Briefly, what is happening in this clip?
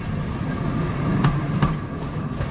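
GWR 57xx-class pannier tank steam locomotive 7714 approaching and passing with a train of coaches.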